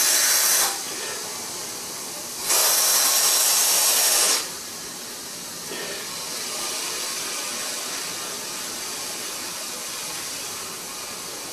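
Aerosol can of pipe-freeze spray hissing as it is sprayed into an insulation cup around a 15 mm copper pipe to freeze an ice plug: a short burst at the start, then a longer burst of about two seconds a couple of seconds later.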